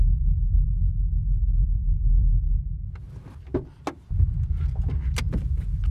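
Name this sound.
rumble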